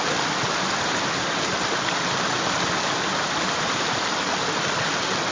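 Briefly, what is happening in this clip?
Small rocky stream rushing and splashing over boulders in little cascades, a steady unbroken babble of water.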